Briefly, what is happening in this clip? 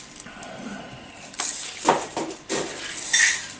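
Irregular clinks, knocks and gritty rustling of bonsai repotting work.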